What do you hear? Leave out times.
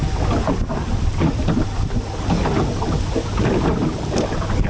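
Wind buffeting the microphone, a steady heavy rumble, with faint scattered rustles and light knocks above it.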